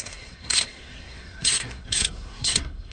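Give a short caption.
Ratchet wrench clicking in short strokes, tightening a bolt to fit a temporary battery ground cable.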